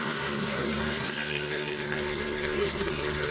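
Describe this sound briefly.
Stationary electric wood crusher (11 kW, 400 V) running steadily, its rotor giving a hum of several steady tones over a rush of wood chips blowing out of the discharge chute.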